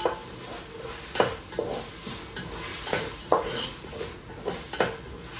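Food sizzling in a hot pan while a spoon stirs it, scraping and knocking against the pan about ten times at an uneven pace.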